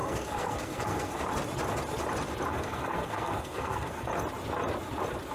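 1920 Huber steam traction engine running, its exhaust beating at an even rhythm of about two and a half chuffs a second, with light clicking alongside.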